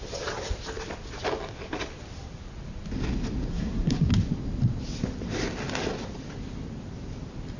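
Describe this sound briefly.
Shoelaces being pulled out through the eyelets of a Nike Dunk High sneaker.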